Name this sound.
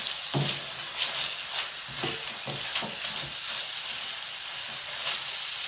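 stir-fry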